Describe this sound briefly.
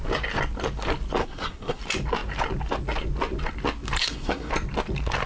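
Close-miked chewing and biting of whole small octopuses in a spicy red sauce.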